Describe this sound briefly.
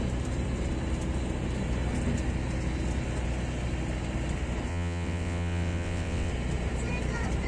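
Tourist train riding along steadily, its engine humming low under a constant running rumble with small rattles and clicks.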